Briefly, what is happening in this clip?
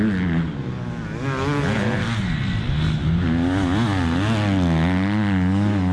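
Motocross bike engine revving hard and shifting as it rides the track, its pitch climbing and dropping back again and again as the rider accelerates, shifts and backs off.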